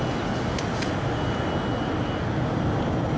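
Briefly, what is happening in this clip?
Chikuho Electric Railway 2000-series electric car No. 2003 rolling slowly into a station.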